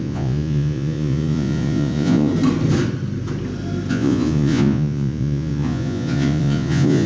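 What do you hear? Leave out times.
A motor running steadily, with irregular knocks and clatter over it.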